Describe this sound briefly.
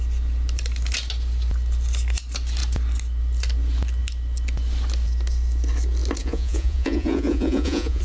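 Scissors cutting and scraping along paper, with many small snips and clicks. Later, sparser sounds of paper sheets being handled, rubbed and set down. A steady low hum runs underneath.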